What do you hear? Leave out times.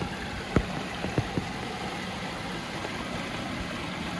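Steady rush of flowing stream water, with scattered faint clicks.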